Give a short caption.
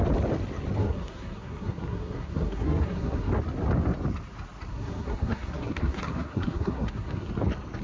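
Wind buffeting the microphone over the rush of water along a wooden fishing boat under way at sea, with the boat's motor running underneath.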